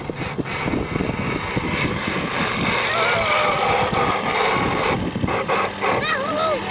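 People's voices over a steady rumbling noise, with a high, wavering voice calling out about five and a half seconds in.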